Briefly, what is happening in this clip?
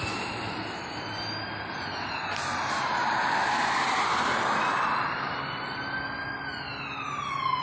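Fire engine siren wailing, sweeping slowly up and down in pitch and growing louder as the truck approaches, over a low engine rumble.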